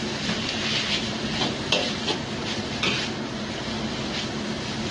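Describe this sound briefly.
Udon noodles sizzling in a wok over a gas flame while a metal spatula stirs and tosses them, scraping and knocking against the pan at irregular moments.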